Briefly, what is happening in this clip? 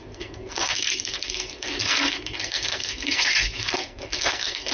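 Plastic snack wrappers crinkling and rustling as packets of chips and candy are handled and set into a small metal tiered tray, with many short clicks and rustles throughout.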